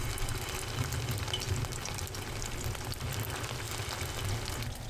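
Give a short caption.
Minced-meat kebabs sizzling in hot oil in a cast iron skillet.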